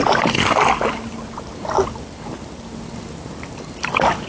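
A hooked trout thrashing and splashing at the water's surface while being reeled in, busiest in the first second, then quieter with one louder splash near the end.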